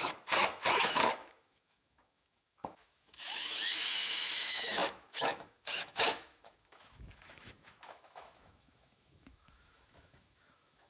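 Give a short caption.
Cordless drill driving screws through a corrugated metal roofing sheet into wooden furring strips. It makes three long runs, the motor's whine rising in pitch as each screw goes in, and between them a quick string of short trigger bursts.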